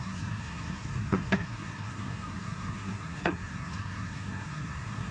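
Tomato-onion gravy simmering in a nonstick pan over a steady low hum, with a few light clicks as the spatula and then a glass lid are handled, about one and three seconds in; the lid closes over the pan so the gravy can boil.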